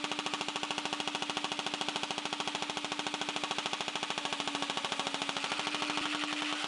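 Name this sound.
airsoft gun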